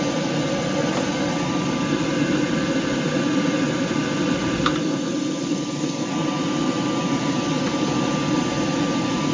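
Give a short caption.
Paint spray booth's exhaust fan running with a steady hum.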